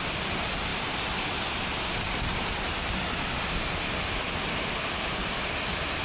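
Waterfall rushing steadily as it pours over a rock ledge into a pool, an even, unbroken noise of falling water.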